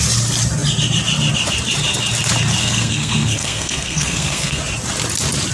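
Scissors snipping through a money plant stem with one sharp click near the end, amid light rustling of leaves. A bird gives a rapid, evenly pulsed high trill for a couple of seconds early on.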